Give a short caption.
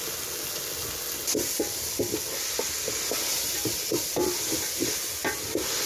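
Shredded cabbage sizzling in a metal pot.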